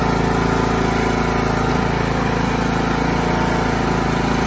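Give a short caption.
Craftsman T110 riding mower's engine running steadily at full throttle.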